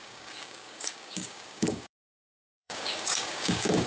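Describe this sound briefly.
Scissors snipping through a stiff Nishijin brocade obi woven with gold and silver thread, a few short crisp cuts. After a short break.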